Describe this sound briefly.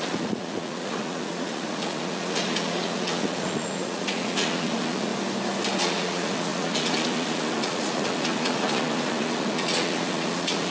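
Hydraulic excavator's diesel engine running under load with a steady hum while it digs wet soil and sludge from a pile, with scattered sharp knocks and clanks from the bucket and boom.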